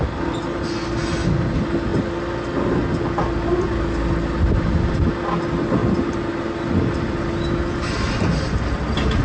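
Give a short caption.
Komatsu PC210 hydraulic excavator's diesel engine running as it crawls onto a lowboy trailer deck, its steel tracks clanking.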